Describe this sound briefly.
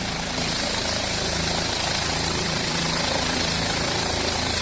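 Bell 427 twin-turbine helicopter running on the pad with its rotor at speed.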